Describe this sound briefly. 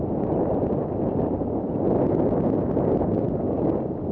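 Wind rushing over a helmet-mounted camera's microphone while riding fast down a dirt singletrack, a steady low rumbling noise.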